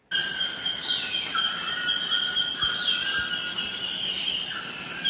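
Forest ambience starting a moment in: a steady high-pitched insect drone, with a bird repeating a short descending whistle every second or two.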